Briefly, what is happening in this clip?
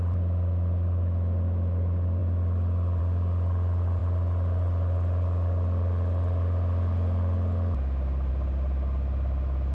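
Small passenger ferry's engine running under way, a steady low drone heard from on board with water rushing along the hull.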